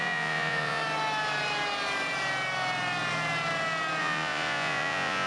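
Chevrolet El Camino on a chassis dyno spinning down after a pull: a whine that falls slowly and steadily in pitch as the drivetrain and rollers coast down.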